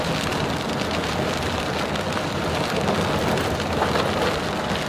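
Heavy rain pelting the windshield and body of a moving car, heard from inside the cabin, over the steady low rumble of the car on a gravel road.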